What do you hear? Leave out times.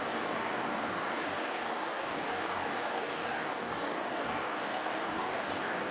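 Truck crane's diesel engine running steadily at a constant speed while the crane works.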